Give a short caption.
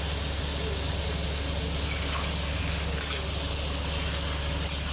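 Chicken pieces sizzling in oil in a metal wok, with a metal spatula scraping and clicking against the pan as they are stirred.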